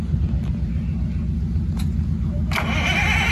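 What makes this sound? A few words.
fire engine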